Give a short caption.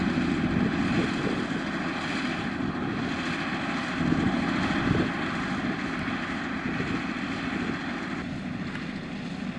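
Heavy diesel engines of road rollers and a motor grader running steadily, a continuous drone.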